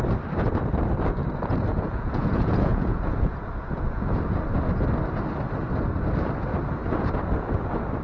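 Steady loud rumble of a 1991 BMY M925A2 military 6x6 truck on the move over a dirt riverbed, its Cummins 8.3-litre turbo-diesel running, heavily buffeted by wind on an outside-mounted microphone.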